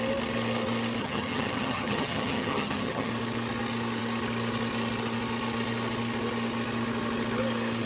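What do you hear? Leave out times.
Diesel tractor engines held at full throttle under heavy load in a tug-of-war pull.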